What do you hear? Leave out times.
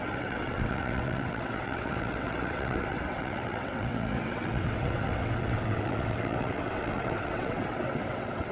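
Land Rover Defender's engine running while its winch drags the vehicle up a steep snowy slope, with a steady whine over the engine.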